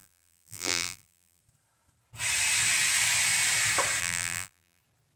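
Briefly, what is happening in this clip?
Large female Burmese python hissing defensively while guarding her clutch of eggs.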